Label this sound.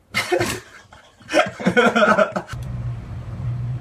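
voice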